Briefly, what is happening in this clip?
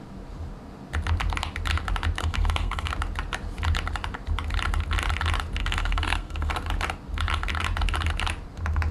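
Typing on a mechanical keyboard fitted with clone GMK Civilization PBT dye-sub keycaps.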